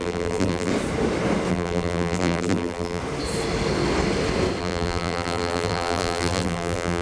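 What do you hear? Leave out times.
An Irish Rail 8600 class DART electric multiple unit arriving.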